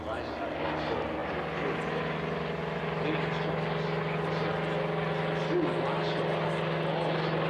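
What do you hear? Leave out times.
Propeller warbird's piston engine droning steadily as it flies a display.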